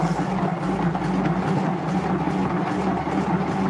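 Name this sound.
salad spinner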